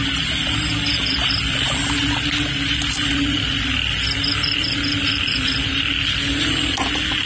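Night chorus of frogs and crickets: a steady, pulsing low frog chorus under a continuous high insect trill, with short runs of rapid chirps twice. A sharp click about six and a half seconds in is the loudest sound.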